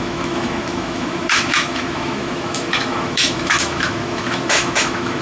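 Sharp plastic clicks and taps from hands fitting the landing legs onto an M57C quadcopter's plastic frame, several of them in quick pairs, over a faint steady hum.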